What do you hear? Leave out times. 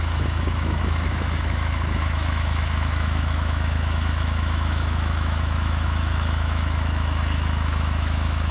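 Small tractor engine running steadily under load as it pulls a two-bottom moldboard plow through sod, with a loud, even low hum.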